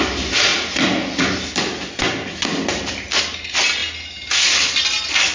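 Footsteps of a person in rubber clogs on a concrete floor, a series of knocks and scuffs about two a second, over a steady low hum.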